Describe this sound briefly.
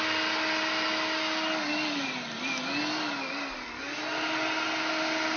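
Makita BCL180 18 V cordless stick vacuum, run with its filter and filter housing removed, starts up with a steady motor whine and sucks up foam Nerf darts with scattered clicks. The pitch dips and recovers a few times later on.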